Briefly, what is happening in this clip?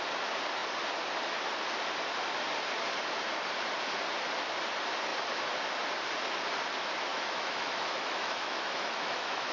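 High-speed can conveyor line running, cans streaming past: a loud, steady, even rush of noise with no distinct beat.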